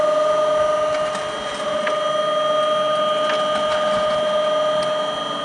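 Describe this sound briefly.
Steady mechanical whine made of a few fixed tones.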